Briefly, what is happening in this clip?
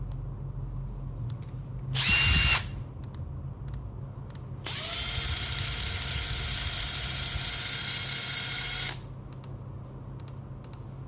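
Makita DTD172 18V brushless cordless impact driver spinning freely with no load, in five trigger pulls.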